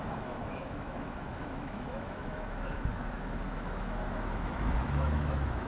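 Road traffic noise with faint voices in the background. About four and a half seconds in, a vehicle's low engine hum comes up and grows louder.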